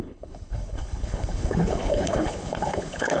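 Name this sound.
underwater ambience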